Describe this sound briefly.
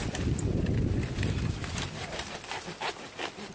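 Dry maesil branches clicking and crackling as they are handled and cut during pruning.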